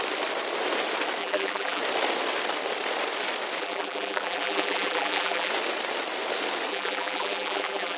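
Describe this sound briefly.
Rushing wind on the microphone of a moving motorcycle.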